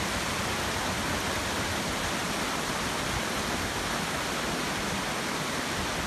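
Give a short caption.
Steady rush of white water tumbling over rocks in a waterfall stream, an even, unbroken roar.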